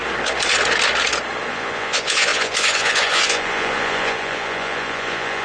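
Two quick runs of sharp mechanical clicks, about a second apart, over a steady hiss.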